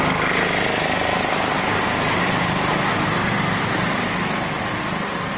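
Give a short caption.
Road traffic with motorbikes and scooters passing.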